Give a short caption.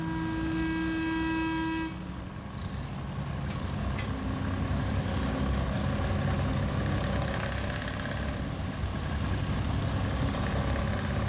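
Small Brookville narrow-gauge 'dinky' locomotive running steadily along the track.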